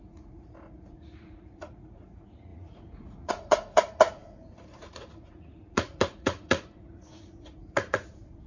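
Quick sharp taps on the plastic housing of a Beurer mechanical bathroom scale, in three groups: four about three and a half seconds in, four more about two seconds later, then two near the end.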